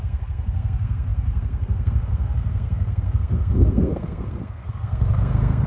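Honda CT125's single-cylinder engine running at low speed as the bike circles, a low steady pulsing. There is a brief louder burst about three and a half seconds in, and the engine note grows louder near the end as the bike passes close.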